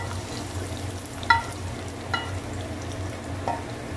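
A slotted spatula scraping fried prawns out of a frying pan onto a ceramic plate, with about five sharp ringing clinks as it knocks against the pan and plate. A low steady hum runs underneath.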